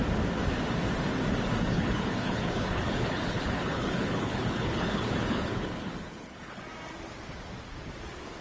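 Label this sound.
train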